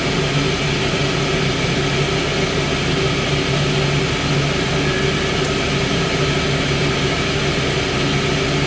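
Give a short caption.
Tower air fryer oven running: its fan gives a steady, unchanging hum.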